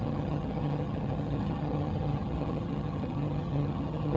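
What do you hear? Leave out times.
JCB 3CX backhoe loader's four-cylinder diesel engine running steadily while the backhoe arm digs, with a few faint knocks.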